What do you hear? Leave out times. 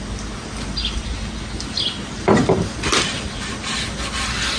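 Small birds chirping over and over.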